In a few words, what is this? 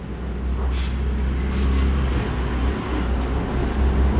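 scissors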